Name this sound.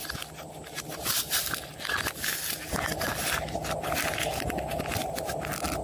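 slime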